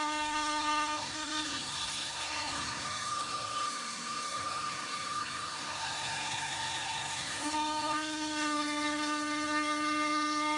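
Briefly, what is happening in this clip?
Shapeoko 3 CNC router's spindle whining at a steady pitch as its bit mills plywood, over the rushing of a vacuum hose picking up the chips.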